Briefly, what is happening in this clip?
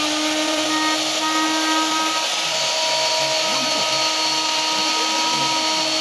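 Handheld plunge router running continuously as its bit cuts into a wooden door panel, a steady high whine.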